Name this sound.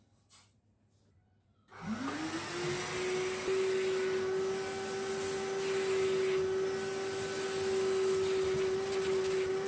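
vacuum cleaner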